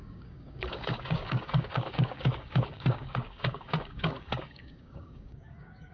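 Rapid run of about fifteen sharp knocks, about four a second. It starts about half a second in and stops about four seconds later.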